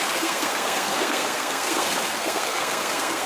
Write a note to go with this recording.
Sounding Lines is a visual art project by Claire Halpin and Maree Hensey which intends to encourage participants to navigate and encounter the River Suir in an innovative and unexpected way. Communities will experience a heightened awareness and reverence for the river as a unique historical, cultural and ecological natural resource. It is designed to take you places you might not otherwise go, to see familiar places in a new light and encourage a strong connectivity to the River Suir through sound and visuals. This project was commissioned by South Tipperary County Council Arts Service and forms part of an INTERREG IVB programme entitled Green and Blue Futures. South Tipperary County Council is one of the partners of this European Partnership Project.